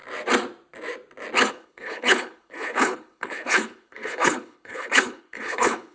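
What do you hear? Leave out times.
A saw file rasping across the teeth of a 7-point crosscut handsaw, sharpening it to a crosscut.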